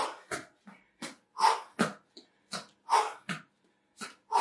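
A person breathing hard and rhythmically during a cardio workout: a strong breath and a weaker one in turn, with a strong breath about every one and a half seconds.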